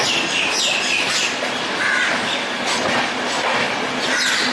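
Passenger train's LHB coaches rolling slowly through a station, heard from the open coach door: steady running noise with a few sharp clacks of wheels over rail joints.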